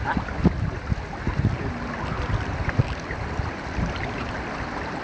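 Wind buffeting the microphone: an uneven low rumble with irregular gusty thumps.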